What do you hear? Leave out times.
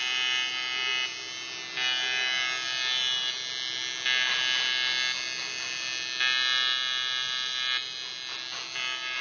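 TIG welding arc on pipe, a steady electric buzz with a dense stack of even tones.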